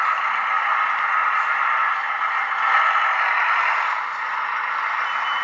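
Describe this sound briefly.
Radio-controlled 1/14 scale hydraulic forklift's electric hydraulic pump and motors whirring steadily.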